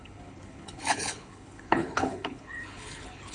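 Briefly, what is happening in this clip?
Boiled penne tipped from a colander into a pan of soup and stirred in with a spatula: wet sloshing and stirring with scattered knocks and scrapes against the pan.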